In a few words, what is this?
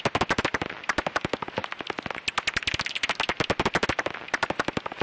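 bat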